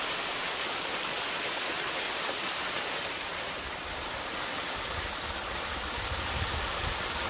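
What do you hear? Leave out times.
Small waterfall pouring over mossy rocks: a steady rush of falling and splashing water.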